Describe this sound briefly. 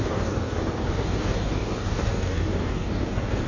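Freight train's container flat wagons rolling past close by: a steady, loud rumble of steel wheels on the rails.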